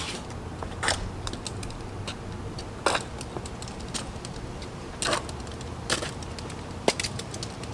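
Sneakers stepping and scuffing on concrete: irregular clicks and a few short scrapes, over a low steady hum.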